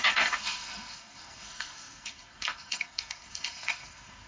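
Small objects being handled on a workbench: a quick run of sharp clicks at the start, then a few faint taps and ticks, and a sharp click at the very end.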